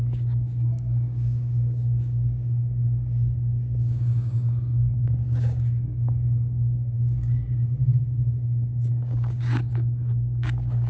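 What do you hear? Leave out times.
A steady low hum, with scattered soft scrapes and light clicks from a leather-bound Bible being handled and turned in the hands.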